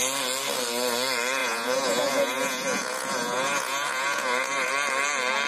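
Motorcycle engines running steadily, their pitch wavering up and down in an even, repeated wobble.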